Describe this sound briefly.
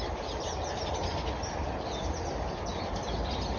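Outdoor ambience of small wild birds chirping and singing in short scattered calls, over a steady low background rumble.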